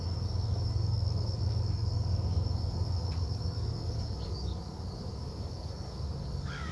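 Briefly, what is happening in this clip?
Steady outdoor chorus of late-summer insects, a shrill high drone, over a low steady rumble.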